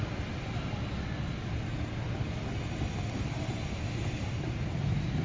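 Steady low rumble of road traffic, without distinct individual events.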